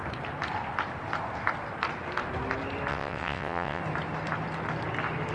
First Berlin wide call (I think) to give doctors, nurses, etc. a supportive applause from everyone.
Recorded from my balcony with Sony PCM D100.